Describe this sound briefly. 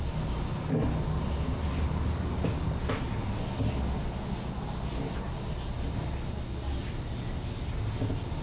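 Whiteboard eraser rubbing across a whiteboard, wiping off writing, with scattered sharp knocks along the way.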